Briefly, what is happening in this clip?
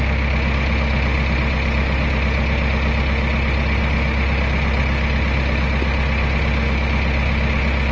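JCB 3DX backhoe loader's diesel engine idling steadily, a constant low hum with no revving.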